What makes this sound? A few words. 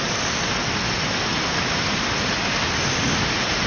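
rain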